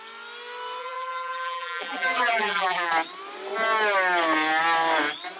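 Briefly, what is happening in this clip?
Electric angle grinder with a sanding disc working a wooden boat hull.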